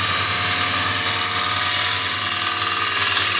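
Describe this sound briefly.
Bowl gouge cutting the inside of a spinning, nearly dry Norway maple bowl on a wood lathe: a loud, steady hissing cut over the lathe's low hum. The gouge's edge is fresh from a coarse 60-grit wheel.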